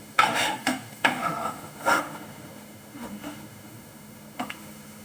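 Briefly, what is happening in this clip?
Steel spatula scraping through fried bitter gourd and onion in a frying pan and knocking against the pan and plate as the food is lifted out of the oil.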